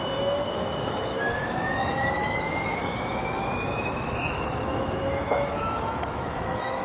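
San Diego Trolley light-rail train running, a steady rush of noise with whining tones that slowly rise in pitch. A single short knock sounds about halfway through.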